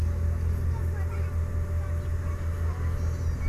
Sètubal, boarding
from Sètubal to Troia, boarding and start
Setubal, Portugal